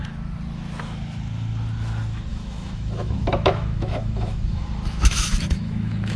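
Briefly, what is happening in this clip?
Scattered clicks and knocks of hands handling a cordless drill and plastic rain barrels, over a steady low hum.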